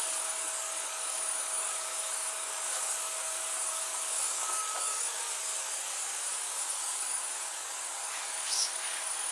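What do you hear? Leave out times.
Steady rushing noise of an electric household appliance's motor and airflow, with a thin high whine over it, running without a break.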